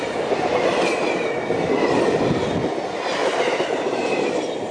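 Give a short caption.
Amtrak P42DC diesel locomotive and passenger cars passing at speed. There is a rising rush as the train approaches.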